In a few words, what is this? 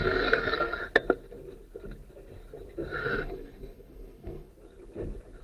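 water splashing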